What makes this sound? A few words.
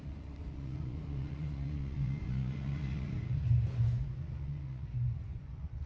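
hum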